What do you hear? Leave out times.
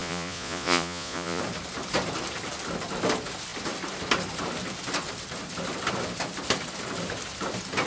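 Steady rain drumming on a corrugated tin roof, an even hiss scattered with sharp ticks of single drops hitting the metal. Birds call faintly in the background.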